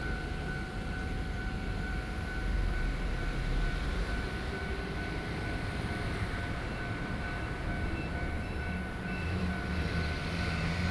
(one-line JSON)
{"title": "Sec., Zhongshan Rd., Shulin Dist., New Taipei City - On the bridge", "date": "2012-07-08 11:17:00", "description": "Traveling by train, On the bridge, Railway crossings, Traffic Sound\nSony PCM D50+ Soundman OKM II", "latitude": "24.98", "longitude": "121.40", "altitude": "28", "timezone": "Asia/Taipei"}